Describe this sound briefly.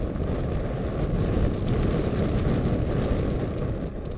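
Wind rushing over an action camera's microphone, mixed with mountain bike tyres rumbling on a gravel track while riding downhill.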